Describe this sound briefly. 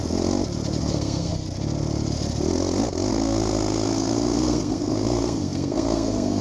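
Enduro motorcycle engine pulling hard along a dirt trail, its pitch rising and falling again and again as the rider speeds up, shifts and backs off, over a steady high hiss.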